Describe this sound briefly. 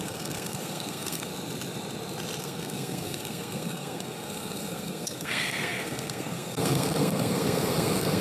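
Meat sizzling in a pan over a gas burner.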